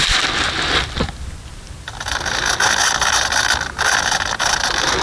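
Rustling and scraping handling noise from a small camera moved about close to grass and a foam model plane. There is a sharper scrape just after the start and a short lull near two seconds in.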